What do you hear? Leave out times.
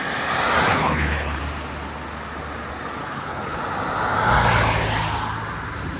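Audi e-tron GT RS electric sports car being driven hard, with no engine note, only tyre noise and a low electric hum.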